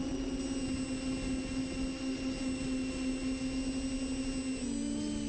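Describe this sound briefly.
TBS Discovery Pro quadcopter's electric motors and propellers humming steadily as heard by its onboard GoPro, with wind rumble underneath.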